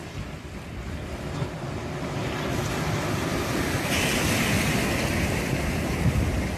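Small waves breaking and washing up a stony beach, with wind buffeting the microphone. The wash swells and brightens about three and a half seconds in, then eases.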